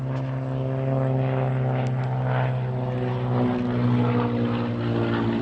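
Propeller aerobatic plane's engine droning steadily overhead.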